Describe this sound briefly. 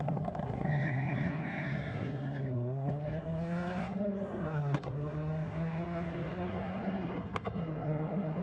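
Two road cars launching side by side on a drag strip.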